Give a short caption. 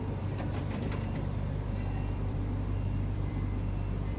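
Trains at a station.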